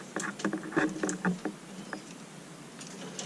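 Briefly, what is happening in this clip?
Long LED light strips being handled and moved over a workbench: irregular light clicks, taps and scrapes.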